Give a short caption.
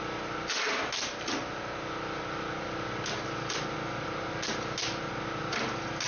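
Sharp clicks and light knocks from hands working on the engine of an old riding mower.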